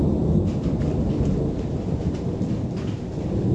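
Thunder rolling after a nearby lightning flash: a long, continuous low rumble, with a few faint ticks above it.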